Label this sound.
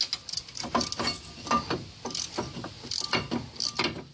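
ratchet wrench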